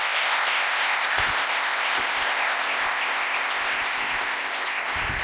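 A large audience applauding, a dense, steady clapping that eases off slightly near the end.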